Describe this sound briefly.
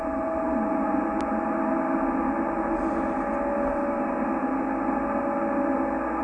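CB radio receiver audio: steady static hiss with several steady whistling tones mixed in, heard through the radio's narrow audio passband.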